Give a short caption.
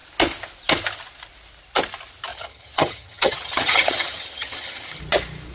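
Repeated chopping with a blade.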